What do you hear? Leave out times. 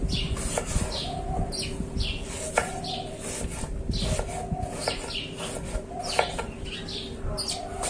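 Small birds chirping over and over in short falling notes, with occasional sharp taps of a kitchen knife on a wooden cutting board as an apple is diced, over a faint steady hum.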